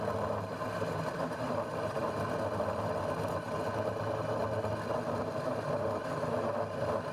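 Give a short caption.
Milwaukee M18 FUEL Super Hawg cordless right-angle drill with its brushless motor running under load, driving a 6-inch Big Hawg hole saw through a kiln-dried two-by-ten.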